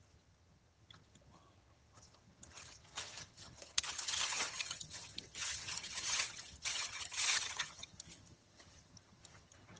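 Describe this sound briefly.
Twig fire burning, crackling and hissing.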